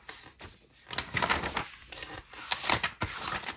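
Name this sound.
paper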